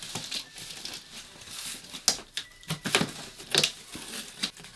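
Cardboard shipping box being opened by hand: its flaps rustle and scrape as they are pulled back, with several sharp cardboard crackles.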